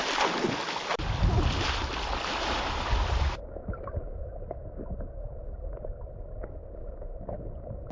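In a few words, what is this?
underwater water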